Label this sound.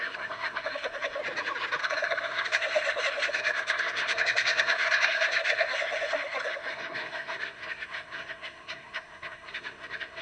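bird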